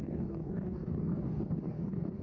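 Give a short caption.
Honda CB1300's inline-four engine running hard under way, its pitch rising again and again as it accelerates through the gears, heard from on board the bike.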